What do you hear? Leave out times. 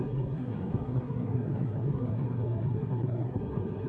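Car driving in traffic: steady engine and road rumble.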